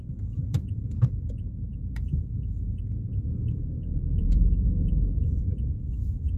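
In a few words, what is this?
car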